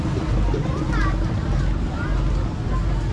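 Busy outdoor plaza ambience: a heavy, steady low rumble with a faint hum, and brief snatches of passers-by's voices about one and two seconds in.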